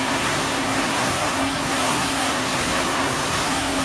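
Motorboat engine running at a steady speed, a constant low hum that holds one pitch, with a hiss of water and wind over it.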